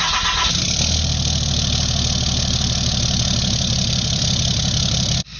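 Pickup truck engine cold-starting through its exhaust: a second of cranking, then it catches and runs steadily. Near the end the sound drops sharply and then builds again.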